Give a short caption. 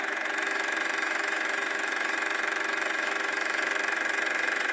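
Super 8 film projector running steadily: an even mechanical whir from its motor and film transport, strongest in the upper middle with no bass.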